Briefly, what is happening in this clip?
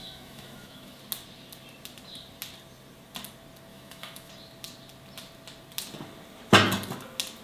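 Irregular knocks, taps and clatters of hand work in food preparation, with a few louder sharp knocks spread unevenly through.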